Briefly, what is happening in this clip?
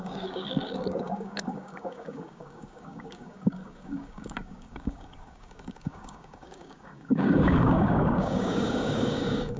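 Diver breathing underwater through a scuba regulator.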